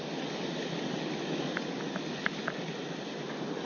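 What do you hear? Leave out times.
Sea surf breaking and washing over rocks, a steady rushing.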